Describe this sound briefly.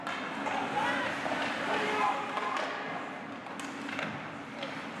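Ice hockey rink sound: spectators' voices and chatter echoing in a large arena, with scattered clicks and knocks of sticks and puck on the ice and boards.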